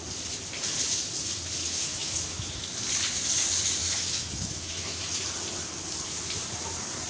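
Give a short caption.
Water running from a garden hose and splashing over a motorcycle and onto wet concrete: a steady hiss that swells and eases as the stream moves, with a steady low hum beneath.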